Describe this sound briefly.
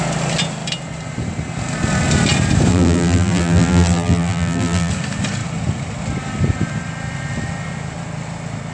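Canycom CMX 227 4WD ride-on brush cutter running steadily as its blade smashes through woody stems and willow scrub, with many sharp cracks and snaps. The engine note dips and recovers now and then as it takes the load.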